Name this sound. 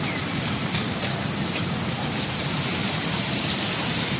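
hose spray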